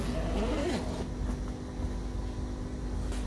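Needle-nose pliers clicking and scraping on a thin steel notebook-spiral wire as it is bent into a small loop, over a steady low hum.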